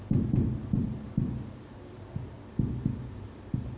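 Marker pen knocking against a whiteboard as words are written: about nine dull, low knocks at irregular intervals, the strongest in the first second and a half.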